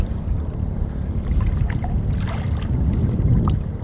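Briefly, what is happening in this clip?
Small fishing boat under way at sea: a steady low engine rumble, with wind buffeting the microphone and water splashing against the hull.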